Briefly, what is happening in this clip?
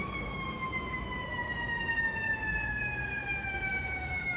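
Fire engine siren in one long, slowly falling wail that winds steadily down in pitch throughout, the way a mechanical siren coasts down, over the low rumble of street traffic.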